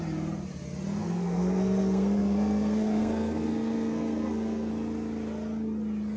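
Pickup truck engine revved hard and held at high revs during a burnout, with the tire spinning in place. The revs sag about half a second in, then climb and hold steady at a high pitch.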